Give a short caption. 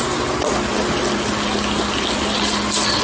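Wire whisk stirring glutinous rice flour batter in a stainless steel bowl, with faint scraping and occasional clicks.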